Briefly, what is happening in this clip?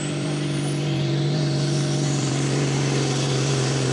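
Enhanced farm pulling tractor's turbocharged diesel engine under full load, pulling a weight-transfer sled, with a high turbo whistle over the engine note.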